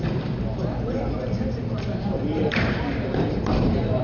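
Players' voices in the background, a short swish about two-thirds of the way in, then one sharp crack near the end: a hockey stick striking the ball in a ball hockey game.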